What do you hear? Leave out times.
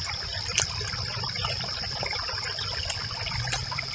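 Brook water trickling steadily past a beaver dam.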